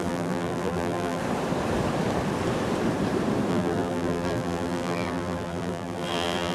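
Sea surf washing and breaking over coastal rocks, a steady rush, with some wind on the microphone.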